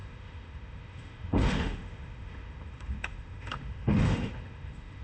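Two heavy clunks about two and a half seconds apart, with a few lighter clicks between them, from the steel slipway carriage as it carries the boat along its rails.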